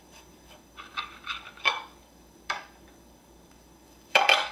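A large kitchen knife cutting a baked corn bread on a ceramic plate: the blade scrapes and clinks against the plate a few times, with a louder clatter about four seconds in.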